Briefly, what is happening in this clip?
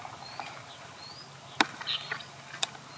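Gloved fingers working pearls out of the flesh of an opened freshwater mussel: scattered small wet clicks and squelches.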